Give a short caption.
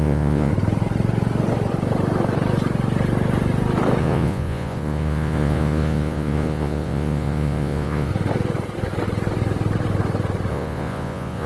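A vehicle driving along a rough forest road.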